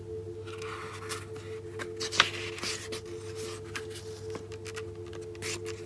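A paper page of a hardback children's storybook turned by hand: soft rustling sweeps of the page, a sharp crisp click a little under two and a half seconds in, and another short rustle near the end as the page settles flat.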